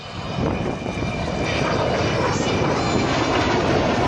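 Jet noise from the four Rolls-Royce Olympus turbojets of an Avro Vulcan bomber flying past. It grows louder through the first second, then holds loud and steady, with a faint high whine over it around the middle.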